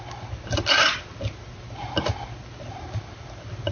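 A 3-inch wood screw turned by hand into un-drilled wood with a cordless screwdriver used as a manual driver. A short rasping scrape about a second in, then a few faint clicks.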